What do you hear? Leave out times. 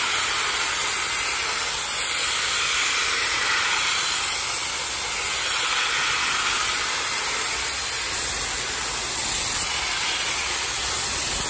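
Flame-spray metalizing gun spraying 85/15 zinc-aluminum: a loud, steady hiss of its gas flame and atomizing jet that runs without a break.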